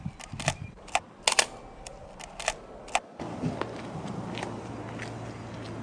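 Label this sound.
camera shutter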